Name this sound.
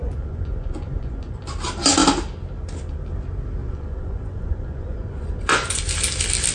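cookie cutter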